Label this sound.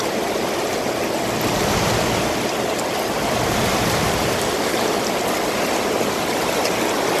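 river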